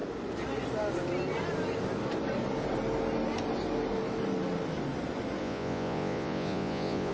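Men shouting and arguing heatedly in Arabic inside a bus, over the steady noise of the moving bus.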